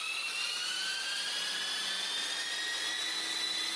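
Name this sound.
RC helicopter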